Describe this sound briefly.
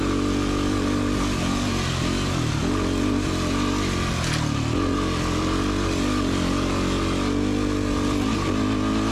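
Race quad's engine being ridden hard, the revs climbing and falling with the throttle.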